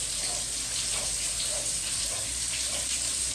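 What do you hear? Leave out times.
Steady sizzling hiss of frying in the pans on the stove, with faint soft scrapes of a wooden spoon stirring thick tomato sauce.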